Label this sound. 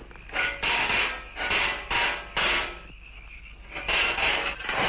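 hand tool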